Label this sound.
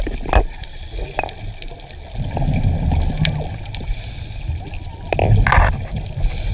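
underwater bubbles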